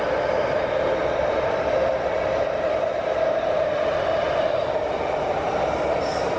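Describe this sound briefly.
Wagonmash series 81 metro train (81-572.2/81-573.2 cars) running through the tunnel, heard from inside the car.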